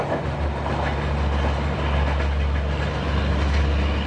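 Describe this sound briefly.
An express passenger train hauled by a WDP-3A diesel locomotive rushes past at speed.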